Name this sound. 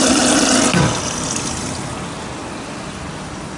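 washing machine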